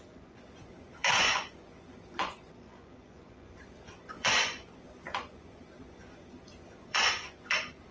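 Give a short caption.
Metal muffin tin knocking against the cutting board as dough is pressed into its cups.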